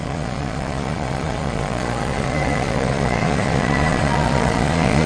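New York City subway train approaching through the tunnel, its rumble growing steadily louder, over the steady low hum of a train standing at the platform.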